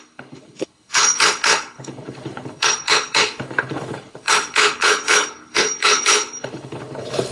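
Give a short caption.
Hammer tapping on the cast-iron rear main bearing cap of a 1928 Ford Model A engine to loosen it from the block. Sharp metallic strikes, each with a brief ring, come in quick bursts of two to four, about eighteen in all.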